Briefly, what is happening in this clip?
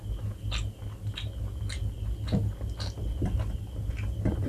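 A person chewing mouthfuls of rice and egg curry, with irregular wet clicks and smacks, while fingers mix rice and curry on a steel plate. A steady low hum runs underneath.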